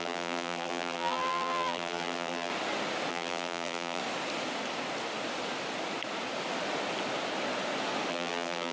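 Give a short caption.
Steady wash of sea surf breaking on the shore.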